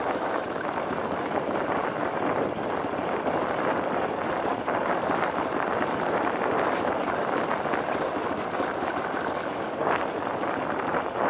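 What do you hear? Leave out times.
Dirt bike engine running as the motorcycle rides along a dirt road, swelling and dipping in level as the ride goes on.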